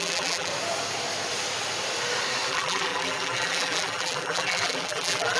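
Steady outdoor background hiss, with a few faint, short, high chirps over it.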